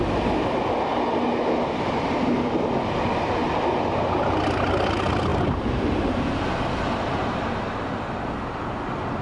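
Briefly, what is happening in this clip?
Class 37 diesel locomotives' English Electric V12 engines working the test train past.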